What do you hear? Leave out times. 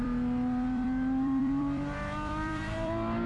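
Porsche Cayman 987.2's flat-six engine pulling hard under full acceleration, heard from inside the cabin.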